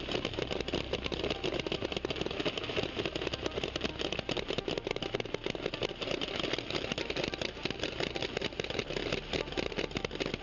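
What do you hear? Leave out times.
Rapid, continuous popping of many paintball markers firing at once, a dense, rattling volley that keeps up at a steady level throughout.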